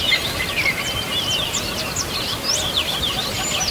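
Many birds chirping at once: a dense chorus of short, high chirps and quick pitch sweeps over a steady background hiss.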